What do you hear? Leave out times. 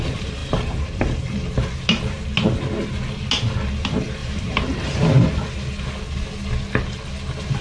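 Wooden spatula stirring pork kidneys as they brown in a Cookeo multicooker bowl: irregular sharp clicks and scrapes of the spatula against the pot over a faint sizzle of the meat frying.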